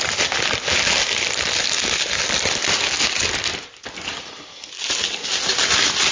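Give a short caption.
Plastic packaging, a bag and bubble wrap, crinkling and rustling as it is handled and unwrapped.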